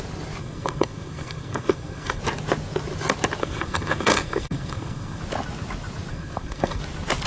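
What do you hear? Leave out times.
Hand pruning shears snipping through a black plastic bucket: a series of irregular sharp snips and cracks as the blades bite through the plastic.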